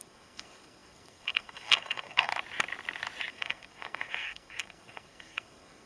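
Hands handling small craft pieces at a workbench: light rustling and scratching with a few small clicks in short clusters, the sharpest click about two seconds in.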